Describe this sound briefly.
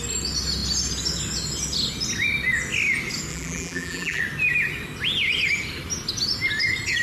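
Several small songbirds chirping and singing, with short calls and quick trills overlapping throughout, over a low steady rumble.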